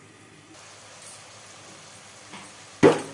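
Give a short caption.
Chopped beans, onion and green chillies sizzling in hot oil in an aluminium pot, with a few short clinks.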